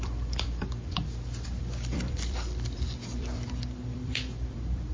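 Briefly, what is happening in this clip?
Small plastic clicks and rustles from gloved hands handling a clear plastic refillable ink tank and its plugs.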